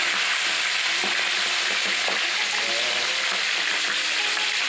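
Whole fish frying in hot cooking oil in a pan: a steady, dense sizzle.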